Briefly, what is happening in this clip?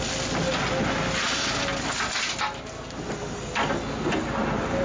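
Komatsu PC230-11 hydraulic excavator working, its engine and hydraulics running with a steady whine, as two bucket loads of rock and earth slide and rattle into a steel tipper truck body. Later a deeper diesel engine rumble builds and stays loud.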